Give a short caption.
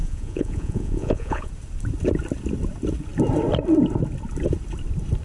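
Muffled underwater noise heard through a camera housing while a diver swims: water rushing and gurgling with uneven swells, and scattered sharp clicks and knocks.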